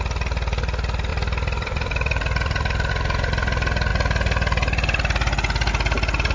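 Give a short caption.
Massey Ferguson 240 tractor's three-cylinder diesel engine working under load as its front blade pushes a heap of soil.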